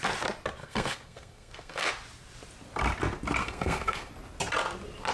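Hot Wheels blister-card packages being handled: plastic blisters and cardboard backing cards crinkling and clicking in a string of short, irregular taps, the loudest about one and a half seconds in.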